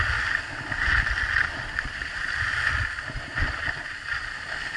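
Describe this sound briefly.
Steady scraping hiss of gliding over packed snow on a moving action camera, with wind rumbling on its microphone.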